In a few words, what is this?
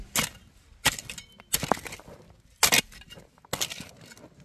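digging tool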